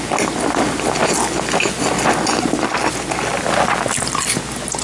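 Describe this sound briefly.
Close-miked chewing and biting of a nori-wrapped rice ball: a dense, irregular run of small wet mouth clicks and soft crunches.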